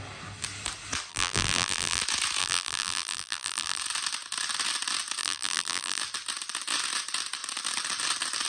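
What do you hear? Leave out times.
TNT Fireworks 'Crypto' ground fountain firework hissing as it sprays sparks.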